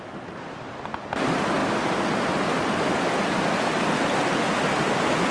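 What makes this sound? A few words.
stream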